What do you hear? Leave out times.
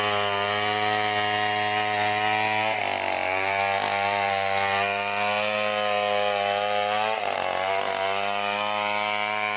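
Stihl 070 two-stroke chainsaw running hard.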